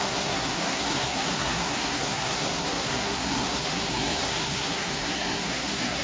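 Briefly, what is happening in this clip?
Water pouring over a concrete weir and splashing into the pool below: a steady, unbroken rush of falling water.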